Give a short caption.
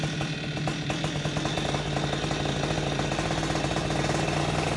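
Two-stroke paramotor engine running at low throttle.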